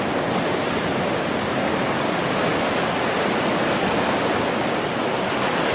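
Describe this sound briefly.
Seawater rushing and spilling over low lava-rock ledges into tide pools.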